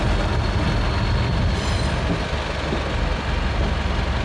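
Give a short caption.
South Western Railway diesel multiple-unit trains passing over a level crossing: a steady heavy rumble of wheels and engines.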